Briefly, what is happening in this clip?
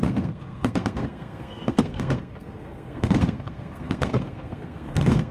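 Fireworks display: aerial shells bursting overhead in a rapid, irregular series of about a dozen bangs, each trailing off in a low rumbling echo.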